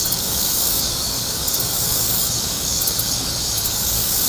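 Steady high-pitched chorus of summer insects that swells and fades every second or so, over a faint low rumble.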